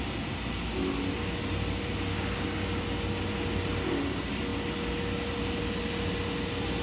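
NV5000 vertical machining center running: spindle turning and coolant spraying as a drill cuts a bolt hole in bent metal, a loud steady noise with a low hum. A steady whine runs through it and breaks off briefly about three and a half seconds in.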